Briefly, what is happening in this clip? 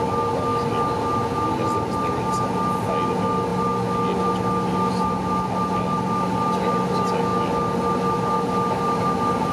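Steady hum and whine of a CRJ-900 regional jet's rear-mounted GE CF34 turbofans, heard inside the cabin while the aircraft taxis at low power. Several constant whining tones ride over an even rushing noise.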